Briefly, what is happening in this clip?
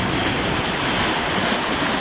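Heavy sea swell washing in, in several slow surges that rise and fall.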